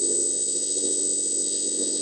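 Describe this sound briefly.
Hydraulic pump of an RC 10x10 hydraulic crane truck running under load as the crane's telescopic arm is extended. A steady high whine sits over a lower drone that swells and eases slightly as the arm moves.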